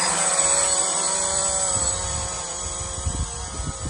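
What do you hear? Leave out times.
Quadcopter drone's motors and propellers whirring as it lifts off and flies away.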